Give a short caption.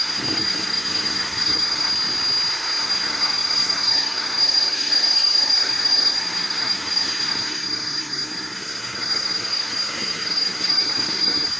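Mikado Logo 600 electric radio-controlled helicopter in flight: a steady high-pitched whine over the rushing of the rotor blades, swelling and fading as it flies past.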